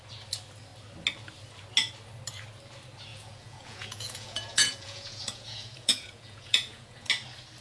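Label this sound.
spoon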